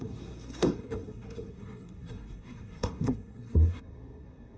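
A white paperboard cake box being opened by hand: light cardboard rustling and a few sharp knocks and taps as the lid and flaps are handled.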